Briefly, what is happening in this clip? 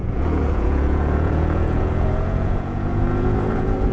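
Sport motorcycle engine accelerating through the gears, its pitch climbing in long rises and dropping back at each upshift, with wind buffeting the microphone.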